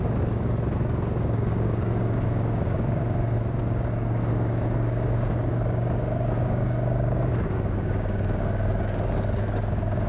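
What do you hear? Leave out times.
Suzuki Intruder 1400's air-cooled V-twin engine running at a steady cruise while riding.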